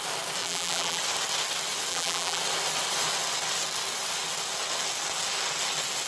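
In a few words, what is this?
MIG welder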